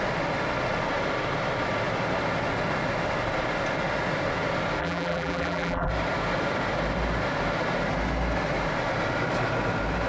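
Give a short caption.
Vehicle engine running and road noise heard from inside the cabin while it drives slowly on a rough road, with an uneven low rumble.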